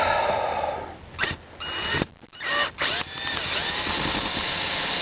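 Cordless screw gun with a square bit backing a screw out of RV vinyl trim. The drill runs loud for about a second, then in three short trigger bursts, then steadily near the end, where the screw just spins in place instead of coming out because it is not holding in the door.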